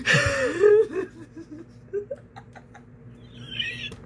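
A woman's excited high squeal, then a string of giggles that fades away, and a short high squeak near the end.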